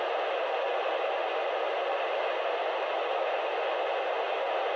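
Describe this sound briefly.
Steady FM static hiss from a ham radio transceiver's speaker with the squelch open. It is tuned to the ISS repeater's 437.800 MHz downlink, and no signal is coming through.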